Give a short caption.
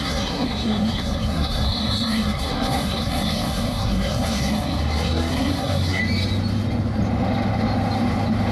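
Heavy earthmoving machinery at work.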